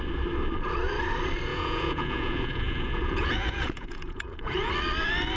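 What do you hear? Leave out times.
Traxxas E-Revo electric RC truck's motor whining, rising in pitch again and again with each burst of throttle. Underneath is the rumble of tyres on rough pavement, with scattered ticks of grit and small stones.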